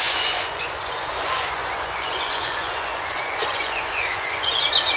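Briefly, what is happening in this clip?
Small birds chirping now and then, in short clusters of high notes, over a steady outdoor background hiss.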